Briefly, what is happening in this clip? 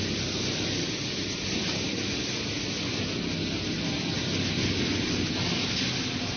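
Steady, loud hiss of a sewing-factory floor with machinery running, unchanging throughout, with no distinct strokes or tones.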